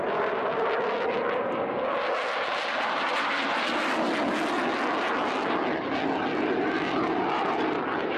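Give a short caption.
Saab JAS 39C Gripen fighter's single Volvo RM12 turbofan jet engine, heard from the ground during a display, running loud and continuous. Its pitch sweeps slowly as the jet turns and climbs overhead.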